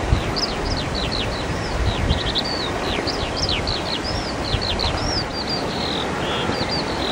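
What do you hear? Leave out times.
Birds singing in farmland: a continuous stream of short, quick, high chirping notes.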